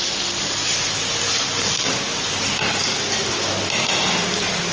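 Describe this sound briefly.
Fried rice sizzling in a hot wok as it is tossed with a metal ladle and spatula.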